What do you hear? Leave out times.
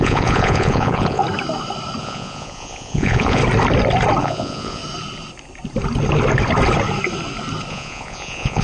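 Scuba diver breathing underwater through a regulator.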